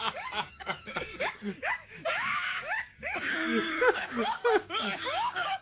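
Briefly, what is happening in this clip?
People laughing hard in long, high-pitched fits, with many quick squealing rises in pitch.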